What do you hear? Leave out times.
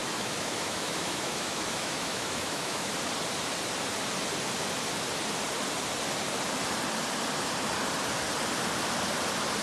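Lower Bertha Falls, a mountain waterfall cascading down rock ledges.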